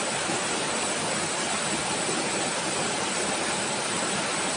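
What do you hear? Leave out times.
Steady rush of a shallow, rocky river flowing over stones: a continuous even hiss with no breaks, with a faint steady high whine over it.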